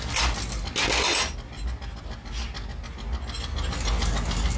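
Metal hub parts being handled on a truck wheel hub as a ring gasket is pressed over the studs: a short scrape, then a louder scraping rub about a second in, followed by light clinks and rubbing.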